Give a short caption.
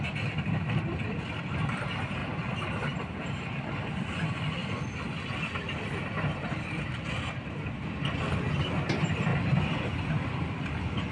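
Diesel engine of a hydraulic excavator running steadily under load while it digs, a low rumble with a few faint knocks.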